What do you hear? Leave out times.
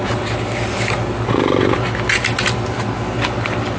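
A plastic multi-disc DVD case being handled and shut.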